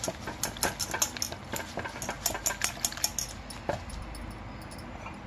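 Moringa leaves being swished by hand in water in a steel bowl, with bangles clinking against each other and against the bowl. The clinks come thick for the first three seconds or so, with one sharper clink about four seconds in, then thin out.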